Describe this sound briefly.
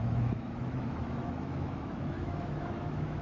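A vehicle engine running close by.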